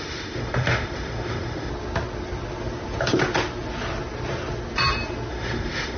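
Kitchen dishes and utensils clinking and knocking in a few scattered strikes: one about half a second in, a quick rattle of several a little after three seconds, the loudest, a single strike with a brief metallic ring, about four and a half seconds in, and one more near the end.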